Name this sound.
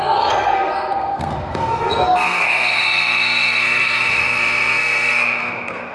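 buzzer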